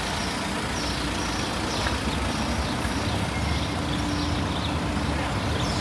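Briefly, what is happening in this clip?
City street ambience: a steady rumble of traffic.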